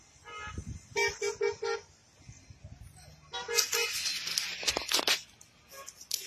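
Vehicle horns honking in short toots: a quick run of four beeps about a second in and two more just before four seconds, with hissy noise and low bumps between them.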